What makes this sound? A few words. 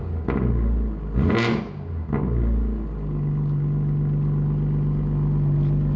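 car exhaust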